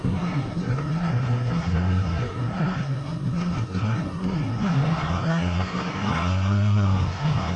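Trials motorcycle engine revving up and down, its pitch swelling and falling again several times as the rider works the throttle to pick through a trials section.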